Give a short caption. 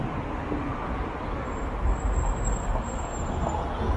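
City street ambience: a steady low rumble of road traffic.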